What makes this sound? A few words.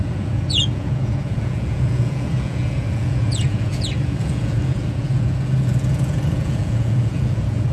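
budgerigar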